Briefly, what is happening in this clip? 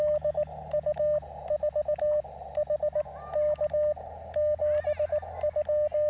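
Morse code sent from a QRP CW radio: its sidetone, a steady mid-pitched beep, is keyed on and off in dits and dahs, with the click of the hand-held paddle key on each element, over band-noise hiss from the receiver.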